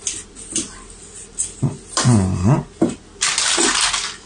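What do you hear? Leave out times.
Spatula scraping soft filling around a stainless steel mixing bowl and pushing it into a plastic piping bag, with the bag crinkling, soft squishing and small taps.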